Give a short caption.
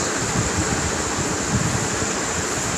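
Steady background hiss like a fan or air conditioner.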